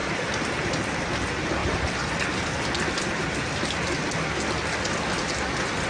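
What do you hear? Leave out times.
Steady rain: an even hiss with many single drops ticking sharply through it.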